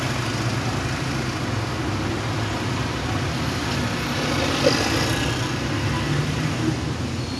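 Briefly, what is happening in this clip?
Steady road traffic noise from slow-moving congested traffic: low engine sound of cars, trucks and motorcycles, with no single event standing out.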